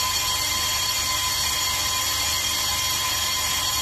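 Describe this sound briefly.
Brake-disc skimming lathe spinning a Zimmermann brake disc on its arbor: a steady high whine over a low hum.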